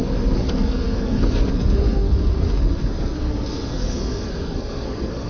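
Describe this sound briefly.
Car engine and tyres heard from inside the car as it drives slowly, the engine note rising and falling with speed.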